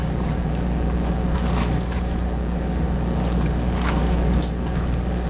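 Hand scraping the seeds and stringy pulp out of a halved pie pumpkin, with a few soft wet squelches and clicks over a steady low hum.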